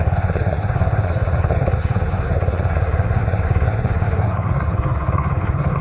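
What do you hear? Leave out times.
Walk-behind tractor's engine running steadily.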